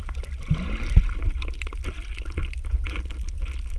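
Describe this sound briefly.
Underwater sound as picked up by a camera in a waterproof housing while swimming over a coral reef: a steady, muffled low rumble of moving water with gurgles and many short clicks.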